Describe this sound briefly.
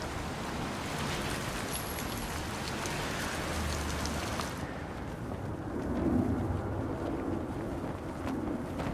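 Steady city street traffic noise, a continuous hiss and rumble of passing vehicles.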